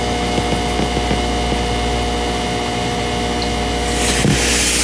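Steady low electrical hum, with a few faint ticks and a single knock near the end, followed by a short hiss.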